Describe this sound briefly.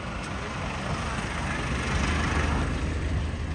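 A road vehicle passing by.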